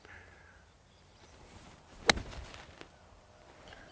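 Eight iron striking a golf ball off a low tee: a single sharp crack of the club hitting the ball, a little over two seconds in.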